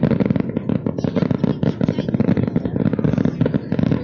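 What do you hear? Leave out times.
Fireworks display: continuous crackling and popping.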